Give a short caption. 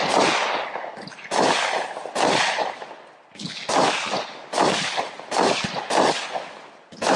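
Multi-shot consumer fireworks cake firing.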